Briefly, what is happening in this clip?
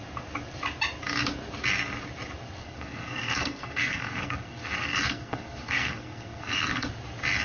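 Nylon zip tie being threaded and pulled tight around wiring inside a metal chassis.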